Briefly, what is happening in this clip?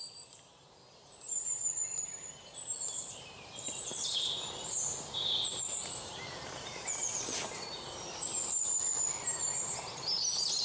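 Bird chorus: many birds calling and chirping over a faint steady background hiss, with several fast trills.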